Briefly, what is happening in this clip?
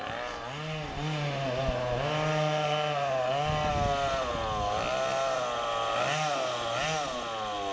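Go-kart engine under changing throttle as the kart is driven along the street.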